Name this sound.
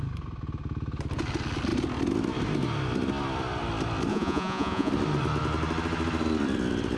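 dirt bike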